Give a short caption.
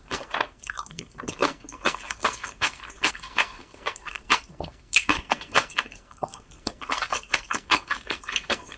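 Close-miked chewing of raw whitebait sashimi with a dressed vegetable salad: wet mouth clicks and crunches.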